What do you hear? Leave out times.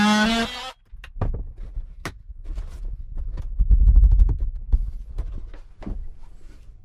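A power tool cutting a notch out of a plywood wall panel, running steadily with its pitch dipping now and then under load.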